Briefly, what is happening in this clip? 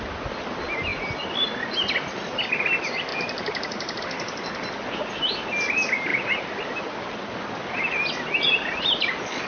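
Small waterfall running steadily over rocks.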